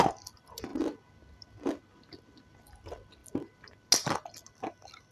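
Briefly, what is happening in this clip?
Close-up wet mouth sounds of someone eating a soft, creamy food.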